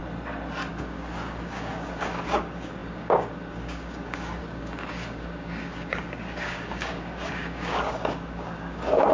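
A cardboard carton handled on a wooden tabletop: rubbing and light knocks as a plastic-wrapped block of cream cheese is slid out of it. There is a sharp knock about three seconds in and a louder bout of knocking and rustling near the end.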